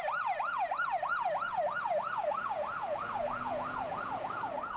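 Fire engine's siren sounding a fast yelp: a loud wail rising and falling in pitch about three to four times a second, signalling the truck setting off on an emergency run.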